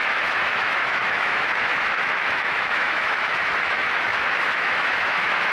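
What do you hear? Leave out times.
Sustained applause from a large concert audience, an even, steady clatter of many hands.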